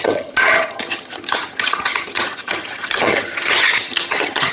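A rigid plastic clamshell blister pack being cut with a utility knife and pulled apart by hand: irregular crackling and crinkling of the stiff plastic.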